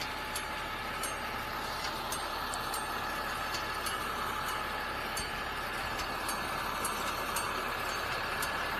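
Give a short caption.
Crane truck's engine running steadily as the boom lifts a heavy load, growing gradually louder, with scattered light clicks over it.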